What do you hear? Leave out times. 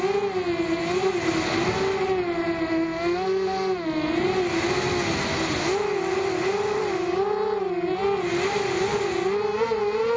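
Racing quadcopter's electric motors and propellers whining in flight, heard from a camera mounted on the quad.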